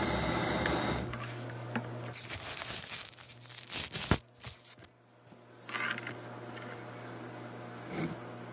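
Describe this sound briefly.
Bachmann 1:20.3 Heisler powered truck running under power.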